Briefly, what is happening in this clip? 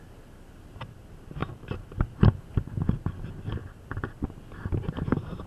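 Irregular knocks, taps and scrapes on a muffled action camera's housing as the camera is moved about on its mount, with a faint low rumble underneath.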